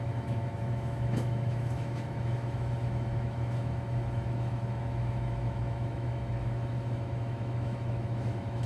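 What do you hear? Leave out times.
Steady low machine hum.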